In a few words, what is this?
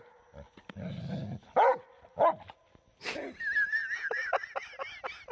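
dog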